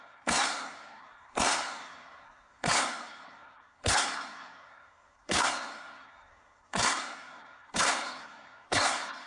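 Walther P22Q .22 LR pistol firing nine shots at a steady pace of about one a second, each sharp crack trailing off over most of a second. The last shot comes just past eight and a half seconds in. The pistol feeds and cycles Winchester Silvertip rounds with no stoppage.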